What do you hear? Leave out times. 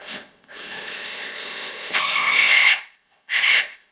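Bosch IXO cordless screwdriver driving a screw through a leather strap into plywood.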